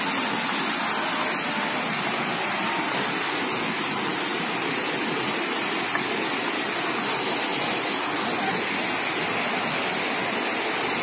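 Rushing water, a steady even roar of a stream or falls in the jungle gorge.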